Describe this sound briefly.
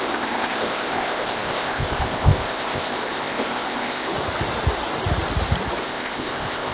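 Creek water rushing steadily through a breach in a beaver dam.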